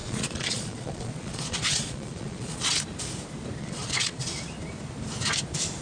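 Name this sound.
paper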